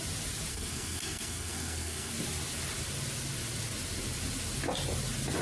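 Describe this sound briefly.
Cabbage, tomato and egg frying in a wok with a steady hiss. A spatula clicks against the pan a few times.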